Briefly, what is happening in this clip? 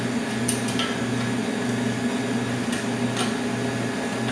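A steady low machine hum, like a room fan or appliance running.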